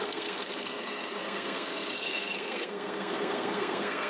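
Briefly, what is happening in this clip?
1948 Delta band saw, driven by a 1 HP Dayton motor, running and cutting through pieces of wood in several short cuts, with the shop dust collector's suction running on the saw. A steady whine sits over the blade's rasp, and the sound shifts abruptly several times from one cut to the next.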